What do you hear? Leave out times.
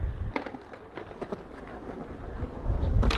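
Skateboard wheels rolling on concrete, with sharp clacks of the board's tail popping and the board landing.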